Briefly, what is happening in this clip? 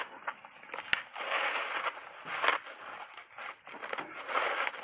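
Ice chunks coated in matcha and milk powder being bitten and chewed close to a clip-on microphone: loud crunching and crackling, with several sharp cracks as the ice breaks between the teeth.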